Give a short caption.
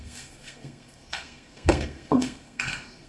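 Irregular clicks, taps and light metallic clinks from a small metal hand tool and small parts being handled on a tabletop while working on a plastic RC tank's running gear.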